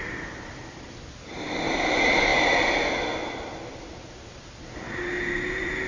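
Ujjayi breathing: slow, deep breaths drawn audibly through a narrowed throat, each swelling and fading over a few seconds as a soft hiss. The loudest breath comes about one and a half to three and a half seconds in, and another begins near the end.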